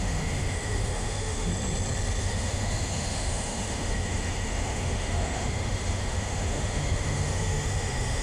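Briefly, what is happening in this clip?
Old belt-driven log sawmill and its drive machinery running at a show: a loud, steady mechanical clatter and rumble with a thin, steady whine over it.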